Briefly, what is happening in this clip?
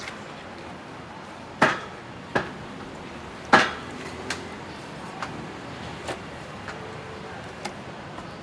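Butcher's cleaver and knife knocking on a stainless steel table while cutting up pork.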